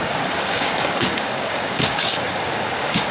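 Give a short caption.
Machete chopping dry brush stems, about nine sharp cracks at irregular intervals over a steady rushing background.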